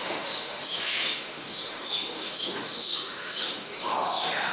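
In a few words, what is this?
bird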